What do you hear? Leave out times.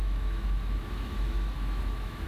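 A steady low rumble with a thin, constant hum above it; no knock or other sudden sound stands out.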